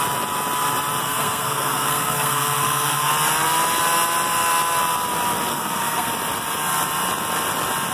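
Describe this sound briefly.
Ariens Arrow snowmobile's Kohler 340 two-stroke engine under way.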